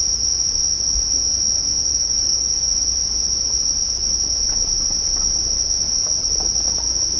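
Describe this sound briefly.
Crickets chirping as a steady, unbroken high-pitched trill.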